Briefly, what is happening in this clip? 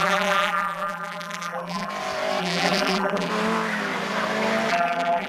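Several racing saloon cars' engines revving hard, their pitch rising and falling as they accelerate, brake and shift through the gears on the circuit.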